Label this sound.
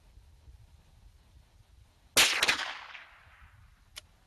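rifle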